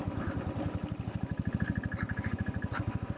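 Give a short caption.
Motorcycle engine running as the bike is ridden.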